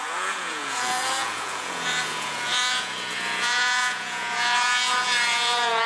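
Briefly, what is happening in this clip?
Snowmobile engine revving as the sled works through deep powder, its pitch climbing and falling again and again.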